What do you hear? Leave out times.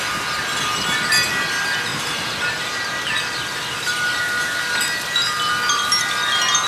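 Koshi wind chimes, bamboo tubes with tuned metal rods inside, ringing as the wind swings their clappers: many overlapping, sustained bell-like notes blending into a continuous shimmer.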